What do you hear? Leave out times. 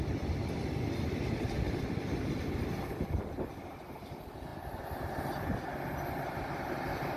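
Freight train of covered boxcars rolling past close by: a steady, loud rumble of steel wheels on rail.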